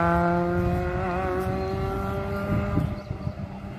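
Race car engine at high revs, its pitch sliding slowly downward, then cutting away about two and a half seconds in.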